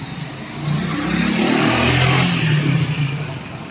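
A motor vehicle passing by: its engine and road noise grow louder from about a second in, peak around the middle, then fade away.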